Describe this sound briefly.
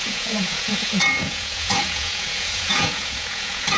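Food sizzling steadily as it fries in hot oil in a wok.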